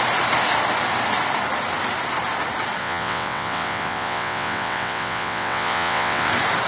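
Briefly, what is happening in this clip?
Electric model train running around a loop of track, its wheels rolling with a steady rushing noise and a faint motor hum underneath.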